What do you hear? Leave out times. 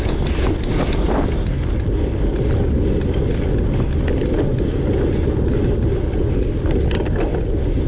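Steady wind rush on the microphone and tyre rumble from a cyclocross bike ridden fast over a dirt course, with scattered rattles and clicks from the bike.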